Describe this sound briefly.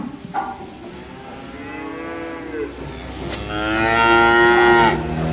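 Cows mooing.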